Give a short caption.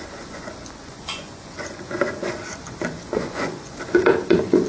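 Hands rubbing a freshly glued wood veneer strip down onto the curved edge of a tabletop: faint, irregular scuffing with light ticks and taps.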